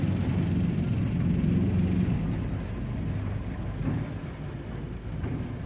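Safari vehicle's engine running steadily, heard from aboard the open-top vehicle, a little louder in the first couple of seconds.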